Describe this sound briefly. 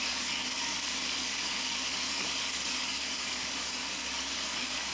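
Large vertical band sawmill running steadily, its blade sawing lengthwise through a log as the log is fed past on the carriage.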